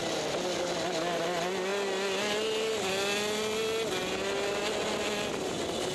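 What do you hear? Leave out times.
TM K9C 125 cc two-stroke shifter kart engine at race pace, heard from on board the kart. Its pitch climbs and drops again and again as the kart accelerates, shifts gear and slows for the corners.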